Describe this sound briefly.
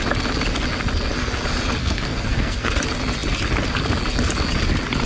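Mountain bike descending a dirt singletrack: wind buffeting the microphone and tyres rolling over dirt and roots, with the frame and parts rattling in many short knocks.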